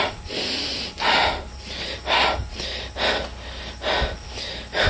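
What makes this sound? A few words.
breathing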